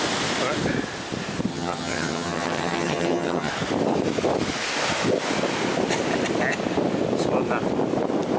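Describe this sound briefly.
Atlantic surf breaking and washing up a sandy beach, the rush of water swelling and easing as each wave comes in, with wind buffeting the microphone.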